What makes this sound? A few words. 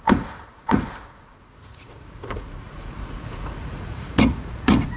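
tool on wood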